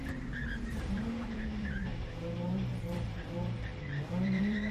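Nissan 350Z drift car sliding, its engine revving up and down again and again with short bursts of tire squeal.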